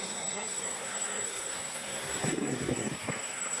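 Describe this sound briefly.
Walkera Hoten-X quadcopter's electric motors and propellers buzzing as it flies close by, the pitch drifting up and down as the motors change speed.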